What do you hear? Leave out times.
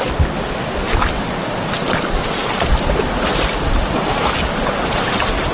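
Steady rush of a flowing river.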